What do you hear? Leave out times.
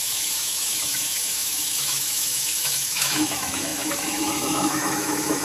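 Hot water running from a newly installed bathroom sink faucet, splashing into the basin and drain in a steady stream.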